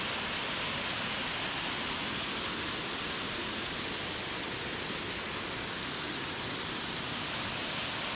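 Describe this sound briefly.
Waterfall: the steady rush of falling water, an even noise with no breaks.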